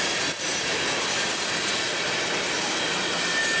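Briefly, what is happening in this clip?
Freight train cars rolling past on BNSF track: a steady rumble and rattle of wheels on rail, with brief high-pitched wheel squeals now and then.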